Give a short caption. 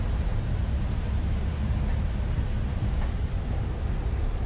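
Passenger van heard from inside its cabin while driving: steady engine and road rumble with wind buffeting the microphone.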